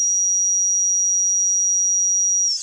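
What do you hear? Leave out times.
A CNC benchtop milling machine cutting an aluminum block with a quarter-inch two-flute end mill.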